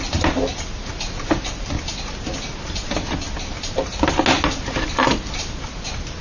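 Scattered light clicks and taps of small metal parts as the brass movement of an antique lantern clock is handled and turned, with a small cluster of clicks about four and a half seconds in.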